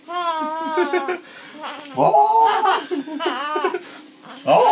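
A 15-week-old baby laughing heartily in about four high-pitched bursts with short pauses between.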